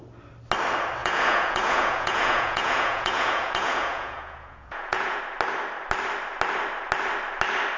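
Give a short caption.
Dead blow hammer striking the shaft of a rotary swing cylinder to drive it into a tight fit in its housing.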